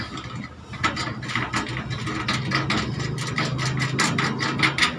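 Cordless impact wrench driving a bolt at the foot of an air-conditioner outdoor unit into its wall bracket: a motor hum under a rapid rattling hammer. It starts about half a second in and stops shortly before the end.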